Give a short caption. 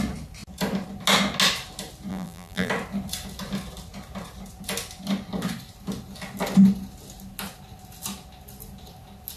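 Quaker parakeets pecking, chewing and clambering on a wooden play stand and its toys: scattered, irregular clicks, taps and scratches.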